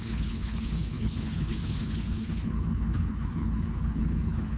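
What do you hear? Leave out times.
SATA Jet 5000 RP spray gun hissing as it sprays paint, over the steady low rumble of the spray booth's air handling.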